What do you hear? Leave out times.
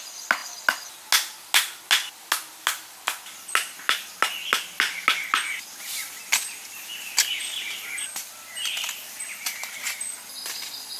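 Short wooden stakes knocked into the soil with a piece of wood.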